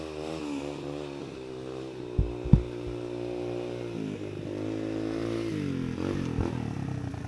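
Small dirt bike engine running at low speed as it is ridden slowly over grass, its pitch rising and falling with the throttle. Two sharp thumps come about two and a half seconds in, the second the loudest sound.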